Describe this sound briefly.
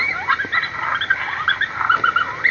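Coyotes yipping.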